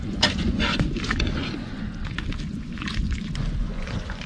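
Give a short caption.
Irregular clicks, knocks and crunching handling sounds.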